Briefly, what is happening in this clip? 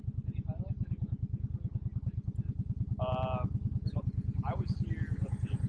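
Motorcycle engine idling with a steady, rapid low pulse.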